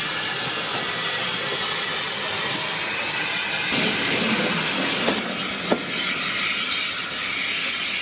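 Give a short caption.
Small steam tank engine hauling a train of coaches past, with a steady hiss of steam. A heavier rumble builds as the coaches roll by.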